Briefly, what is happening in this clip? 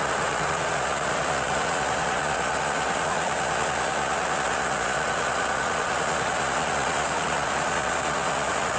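Steady hum and hiss of ship engine-room machinery running.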